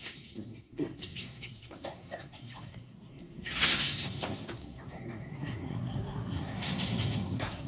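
Kittens suckling at their mother cat's teats: a run of small wet smacking and clicking sounds, with louder swells of noise about three and a half and seven seconds in.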